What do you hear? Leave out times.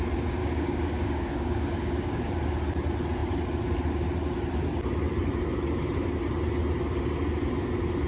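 A steady low machine hum that does not change, like an engine idling.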